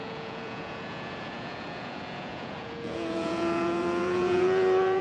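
Sport motorcycle engine running at high revs on a race track, steady at first. About three seconds in it gets louder, its pitch rising as the bike accelerates.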